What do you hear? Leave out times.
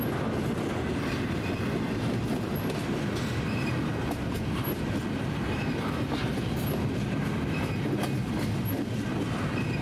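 Double-stack intermodal container train rolling past at steady speed: a continuous rumble and clatter of the well cars' wheels on the rails.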